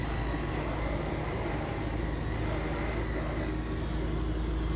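Dyson V11 cordless stick vacuum running steadily with a thin high whine, over the low rumble of the moving car's cabin.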